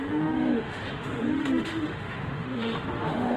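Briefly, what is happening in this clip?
Domestic racing pigeons cooing.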